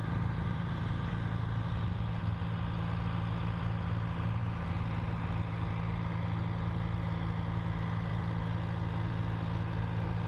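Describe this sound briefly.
Tandem tractor engines running steadily.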